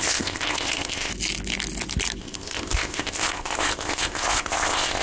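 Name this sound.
card pack wrapper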